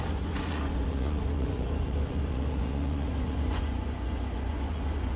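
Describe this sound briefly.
BMW 7 Series engine started remotely from the display key.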